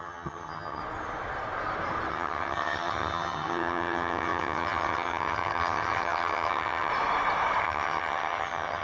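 Electric locomotive hauling a passenger train past at speed: the rolling noise of wheels on rail swells as it approaches, is loudest about seven and a half seconds in as the carriages go by, then begins to fade.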